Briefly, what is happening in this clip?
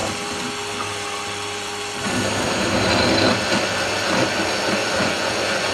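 Benchtop drill press cutting into a metal plate, a steady drilling whir.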